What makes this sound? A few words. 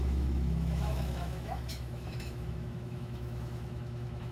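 engine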